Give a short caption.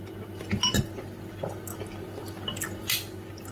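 Spoon and fork clinking a few times against a ceramic tureen.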